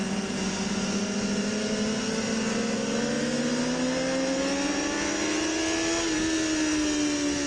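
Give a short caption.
BMW sportbike's inline-four engine at race pace, heard onboard: its pitch falls and climbs through corners.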